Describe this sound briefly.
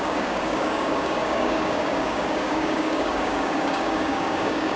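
LL-306 (X500) robot vacuum cleaner running on a tiled floor.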